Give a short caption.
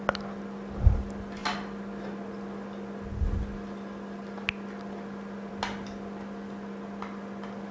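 A steady machine hum runs under light clicks and taps of a glass phone screen being handled and seated in a metal alignment mould, with a few dull knocks.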